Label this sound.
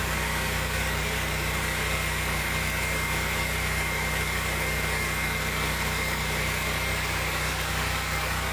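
generator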